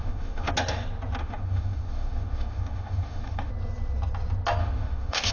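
Screws being tightened by hand to fix a metal telescopic drawer channel inside a cabinet: a few sharp metal clicks and scrapes, about half a second in and again near the end, over a steady low hum.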